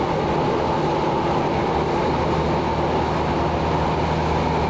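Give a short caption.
Onboard running noise of a Class 150 diesel multiple unit at steady speed.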